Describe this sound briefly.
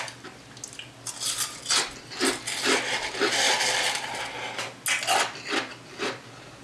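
Plastic spoon scraping and clicking against the inside of a cup while dessert is scooped out, spoonful after spoonful.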